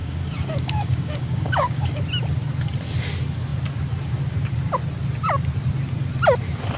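Grey francolin giving about six short call notes, each falling in pitch, spaced irregularly a second or so apart over a steady low hum.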